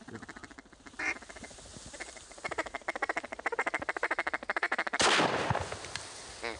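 Rapid mallard quacking and chatter, about ten notes a second, then a single loud shotgun blast about five seconds in that rings off briefly.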